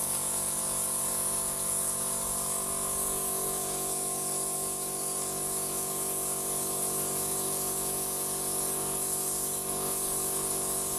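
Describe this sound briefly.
Compressed-air paint spray gun hissing steadily as it sprays paint onto a wall.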